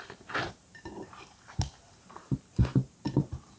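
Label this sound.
slime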